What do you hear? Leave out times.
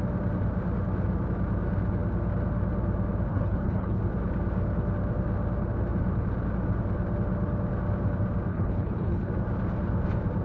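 Diesel locomotive engine running steadily under load while hauling a heavy freight train of about 1100 tonnes, heard from the locomotive. It is a constant drone with a steady higher hum above it.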